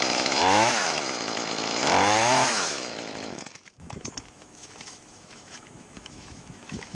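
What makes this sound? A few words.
chainsaw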